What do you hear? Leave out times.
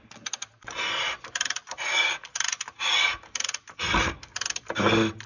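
Hand ratchet turning a counterbore cutter on a Caterpillar 3406 diesel block.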